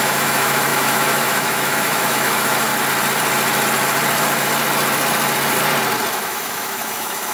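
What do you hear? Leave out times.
BMW 2002's four-cylinder engine with a Weber 32/36 carburetor running cold on high idle, steady.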